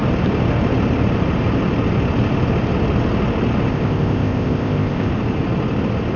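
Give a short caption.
A heavy engine idling with a steady low rumble.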